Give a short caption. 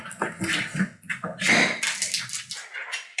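Four-week-old collie puppies playing on a hard floor: an irregular run of scratches, taps and scuffles from paws and toys, with small puppy sounds among them.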